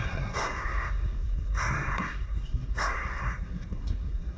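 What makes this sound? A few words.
cat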